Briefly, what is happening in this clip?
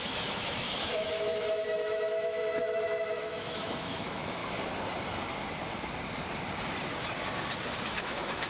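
Narrow-gauge steam locomotives working out of a tunnel, with exhaust, steam hiss and rail noise.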